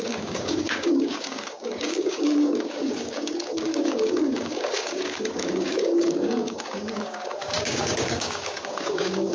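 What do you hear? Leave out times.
Several domestic fancy pigeons cooing continuously, their calls overlapping, with light clicks of beaks pecking at grain on a feed tray.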